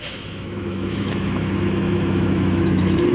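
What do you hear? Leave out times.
Road train's diesel engine running under load as the truck drives through a river crossing, with water splashing around its wheels.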